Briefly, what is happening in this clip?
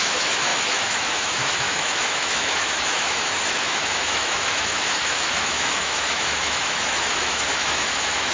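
Steady, even hiss.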